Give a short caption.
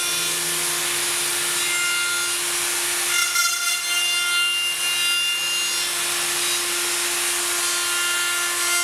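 Handheld plunge router running at full speed, its bit cutting along an aluminium channel profile: a steady high motor whine with rough cutting noise.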